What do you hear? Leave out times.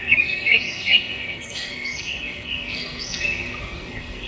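Small birds chirping and twittering in bursts of quick, high calls.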